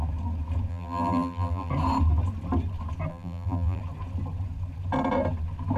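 Wind buffeting the microphone of a camera on a sailing yacht's bow: a steady low rumble, with a few short louder noises about one, two and five seconds in.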